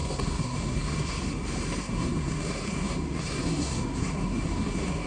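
Fire hose jet spraying water onto charred debris, over the steady drone of a fire pump engine.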